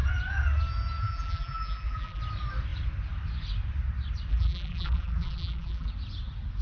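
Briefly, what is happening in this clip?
A rooster crowing several times, each crow a drawn-out call.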